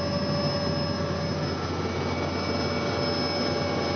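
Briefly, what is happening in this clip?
Enstrom 480B helicopter's turboshaft engine and rotor, heard from inside the cabin, running steadily through takeoff and climb-out, with a constant high whine over a low drone.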